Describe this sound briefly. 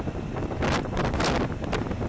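Wind buffeting the microphone over motorcycle engine and road noise while riding.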